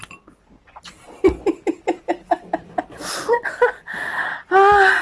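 A woman's vocal reaction to the burn of hot chili: a quick run of short 'ha' sounds, about six a second, then breathy exhalations and a drawn-out open-mouthed 'aah' near the end.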